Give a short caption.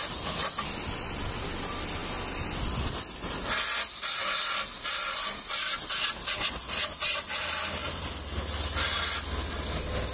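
High-pressure washer jet spraying water onto a motorcycle's wheel and frame, a steady loud hiss.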